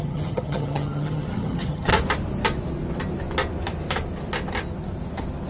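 Black plastic accessory tray being fitted onto a telescope tripod's leg-spreader bracket: a series of irregular light plastic clicks and taps as it is pressed and turned into place.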